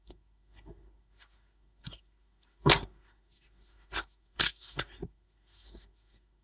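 Scattered clicks, knocks and scrapes of a ZX Spectrum circuit board being handled and turned over on a bench top, the loudest knock about two and a half seconds in, over a faint steady hum.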